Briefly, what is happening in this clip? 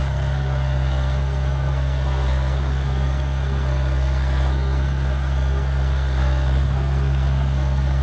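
Komatsu D20A crawler bulldozer's diesel engine running steadily with a low drone as the dozer pushes soil with its blade.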